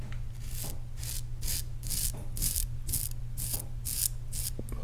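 Parker 63C open-comb safety razor with an Astra Superior Platinum blade scraping through lathered stubble on the neck in short, quick strokes, about three a second.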